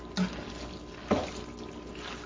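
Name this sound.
stirring pot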